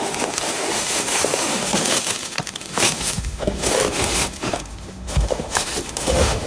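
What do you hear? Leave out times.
Dry leaves crackling and crinkling as a hand scoops and crushes them out of a metal rain gutter. Dense, irregular crackle with sharp clicks throughout.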